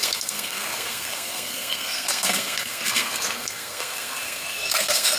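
Hot oil sizzling steadily in a kadai as fried fish chops, done to a golden brown, are lifted out with a wire-mesh spider strainer. Short metal clinks of the strainer against the pan and plate come four times.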